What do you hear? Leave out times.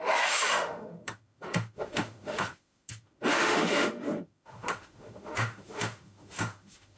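Small metal magnetic balls clicking sharply as they snap onto one another, in quick irregular runs. Several longer rattling bursts come as many balls shift and roll against each other at once.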